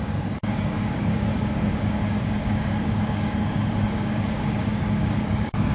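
An oven running while a cake bakes inside: a steady hum with a hiss over it, cut off for an instant twice.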